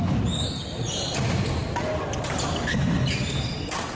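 Badminton doubles rally on a wooden sports-hall floor: rackets sharply striking the shuttlecock, shoes squeaking briefly and feet thudding as the players lunge and jump, with the echo of a large hall.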